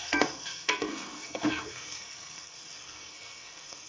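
Wooden spatula stirring minced meat, bitter gourd and peas in a pot, with a few scraping strokes in the first two seconds. After that, a steady low sizzle as the mixture cooks in its own oil with no water added.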